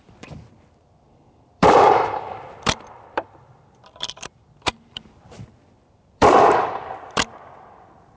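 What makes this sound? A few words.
shotgun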